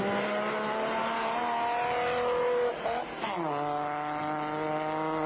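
Off-road racing pickup truck's engine under hard acceleration, its pitch climbing steadily. About three seconds in, the note breaks and drops sharply, then it runs on at a steady lower pitch as the truck drives away.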